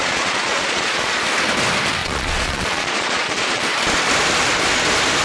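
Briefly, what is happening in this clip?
String of firecrackers going off.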